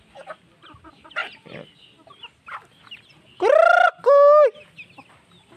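Chickens clucking as they feed, with one loud two-part chicken call about halfway through, the first part rising in pitch and the second held level.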